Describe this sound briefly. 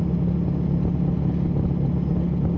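Cummins ISL9 diesel engine of a 2011 NABI 40-SFW transit bus, heard from the rear of the cabin close to the engine.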